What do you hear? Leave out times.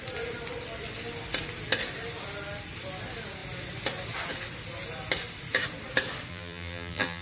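Chopped onion and minced garlic sizzling in hot oil in a metal wok.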